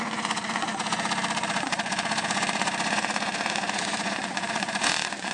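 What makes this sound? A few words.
mini bike engine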